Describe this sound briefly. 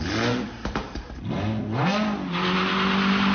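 A car engine revving hard as it pulls away.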